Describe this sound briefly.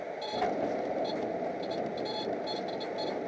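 Cockpit noise of a light single-engine propeller aircraft landing.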